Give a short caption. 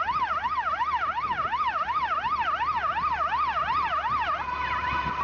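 Swedish police car siren.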